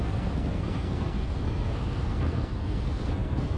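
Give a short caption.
Car driving along a road: a steady low rumble of engine and tyres with wind buffeting the camera's microphone.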